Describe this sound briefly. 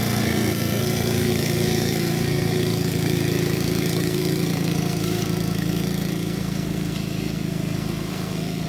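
The Clinton gasoline engine of a 1952 AirCaps Sit'n Cut riding lawnmower runs steadily while mowing.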